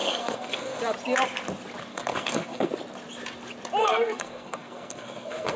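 Hockey sticks and ball clacking in a ball-hockey game on a plastic sport-court surface: a run of short, sharp knocks. A player's shout comes about three and a half seconds in.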